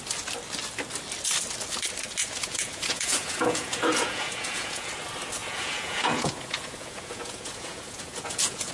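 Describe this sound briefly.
Scattered sharp clicks and metal knocks from a portable single-burner gas stove as it is handled and lit, including a quick run of several clicks from its igniter. The stove runs on biogas.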